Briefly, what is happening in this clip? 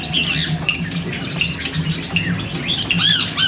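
Pet birds chirping and squawking in short, high calls.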